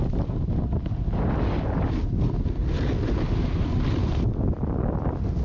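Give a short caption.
Wind rushing over a moving camera's microphone while riding downhill on a snowboard, with the scrape of board edges on groomed snow swelling now and then as the rider carves.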